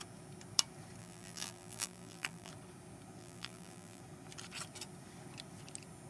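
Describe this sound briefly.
Small screwdriver tip clicking and scraping against the pins of a 28-pin DIP chip as it is pried off a desoldered circuit board.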